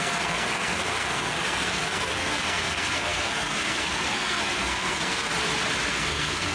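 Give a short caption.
Water from a tiled wall fountain splashing steadily: a spout pours into a basin that spills over its edge in a wide sheet into a pool below.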